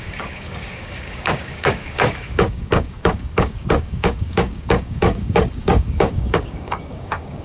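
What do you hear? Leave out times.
A kitchen knife chopping raw beef heart on a wooden cutting board.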